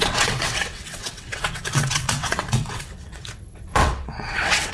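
Boxes of shotgun shells being handled and moved off a table: rustling and scattered light clicks, with a sharp knock about four seconds in as something is set down.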